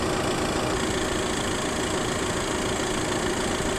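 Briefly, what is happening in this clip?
A car engine idling steadily.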